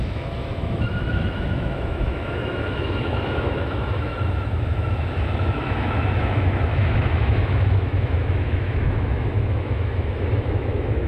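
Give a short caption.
Jet airliner passing close by.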